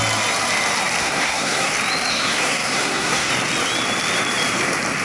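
Studio audience applauding and cheering, a steady wash of clapping with a few short whistles.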